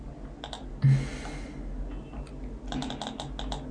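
Computer keyboard typing and mouse clicks: a few clicks early, then a quick run of key clicks in the last second or so. There is a brief louder breath-like noise about a second in.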